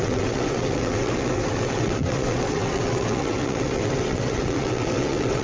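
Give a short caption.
John Deere 5085M tractor's four-cylinder diesel engine running steadily as the tractor drives along, with scattered light clicks and rattles.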